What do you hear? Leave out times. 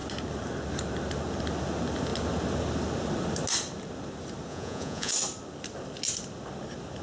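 Locking pliers (vice grips) being handled and set onto a metal cable-end fitting.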